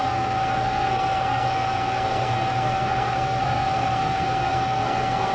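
Bridgeport EZ Trak DX II mill's Series 1 variable-speed head with its spindle running in the high speed range: a steady whine over a low hum. It sounds good, the sign of a healthy, quiet head.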